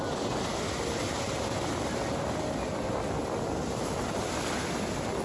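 Sea waves breaking and washing up a pebble beach in a steady, continuous surf, with wind buffeting the microphone.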